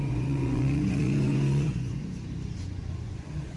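A motor vehicle engine running close by, its pitch rising about half a second in and then dying away a little after one and a half seconds in, over steady traffic noise.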